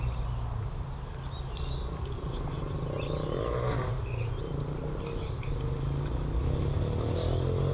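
Outdoor background of a steady low rumble with scattered faint bird chirps, and a brief louder sound about three and a half seconds in.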